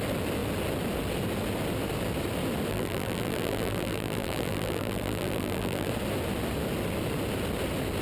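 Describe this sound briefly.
Paradise ultralight airplane's engine and propeller droning steadily in flight, heard from inside the cockpit. The loudness stays level throughout.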